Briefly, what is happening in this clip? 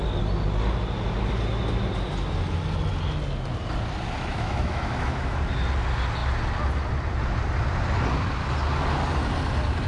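Low, steady running of bus engines.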